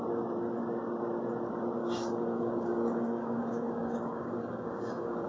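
A steady mechanical hum with several constant tones over a low, even noise, like a motor or appliance running, with a couple of faint clicks about one and a half and three and a half seconds in.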